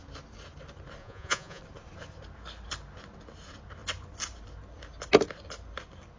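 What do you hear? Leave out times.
Close-up chewing and crunching of fresh raw vegetables and chili, with scattered crisp clicks and wet mouth sounds.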